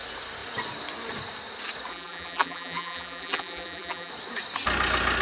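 A high, pulsing chorus of insects. Near the end a low rumble comes in.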